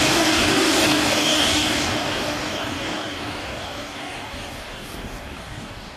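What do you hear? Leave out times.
Autorack freight cars rolling past on the rails: steady wheel-on-rail noise with faint squealing tones from the wheels.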